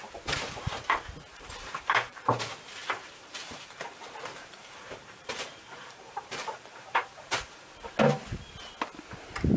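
Irregular knocks, scuffs and rustles as a plastic bucket of sawdust is handled and emptied onto the floor of a wooden chicken house, with one heavy thump about eight seconds in.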